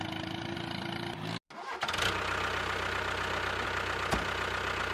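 A motor running steadily with a constant whine, cut off about one and a half seconds in, then a different motor running with a low hum, with a single sharp click a little before the end.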